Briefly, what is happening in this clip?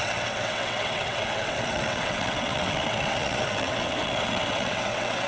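The 12-volt DC electric gyro of a turn-and-bank indicator spinning at speed, with a steady mechanical whir. Its bearings sound a little on the dry side.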